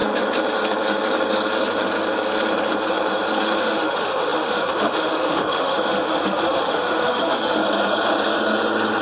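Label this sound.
blender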